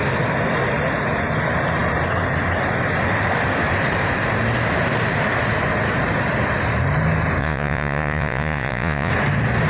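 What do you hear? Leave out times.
Steady rushing noise of wind and surf on a beach.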